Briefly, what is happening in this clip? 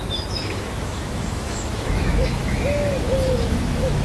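Garden birdsong in the early morning.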